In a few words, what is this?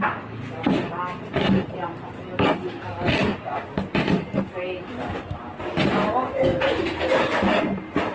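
knife chopping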